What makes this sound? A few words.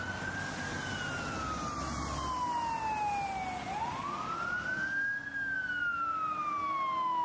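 siren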